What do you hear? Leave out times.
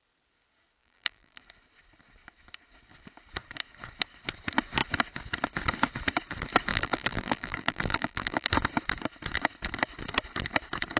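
Dense crackling and knocking from a camera strapped to a dog's head, rubbing against fur and grass as the dog moves.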